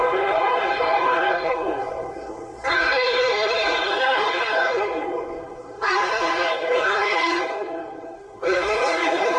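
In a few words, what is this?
train horn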